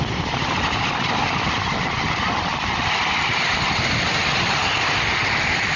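Ocean surf washing onto a sandy beach, a steady rushing noise that swells a little in the middle, over a low rumble of wind on the microphone.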